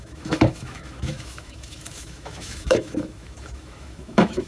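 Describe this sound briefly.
Scattered clicks and knocks of small tools and parts being handled on a hobby workbench.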